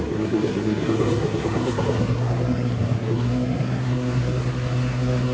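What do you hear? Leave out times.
Car engines running as cars drive slowly past, with engine notes that slowly rise and fall.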